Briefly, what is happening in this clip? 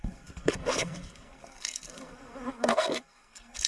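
Flies buzzing around the microphone, with a few short bursts of scraping in the dirt where the target is being dug.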